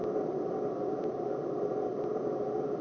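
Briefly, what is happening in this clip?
Steady hiss with a faint low hum, the noise floor of an old 16 mm film soundtrack, even throughout with no bangs or changes.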